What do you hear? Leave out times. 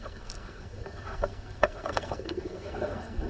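Metal spoon clinking and scraping against a pot and a metal bowl as fried pumpkin is served out, in a series of scattered sharp clicks and knocks.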